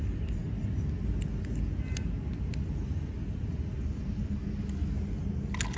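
Low, uneven rumble of wind on the microphone, with a few faint clicks, and a brief clatter of plastic toy cars in a plastic basket near the end.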